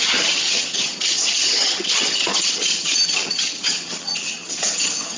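Pet dogs whimpering as they play and jostle, with scattered light clicks and taps.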